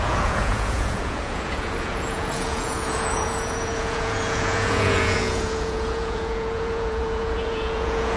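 City street traffic: a dense, even rush of passing vehicles, louder as one goes by about halfway through. A steady hum comes in about two seconds in and holds.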